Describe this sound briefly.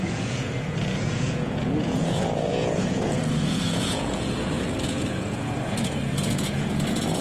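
Classic off-road enduro motorcycles ridden through a ploughed-field section, their engines revving up and down with the throttle, sometimes more than one at once.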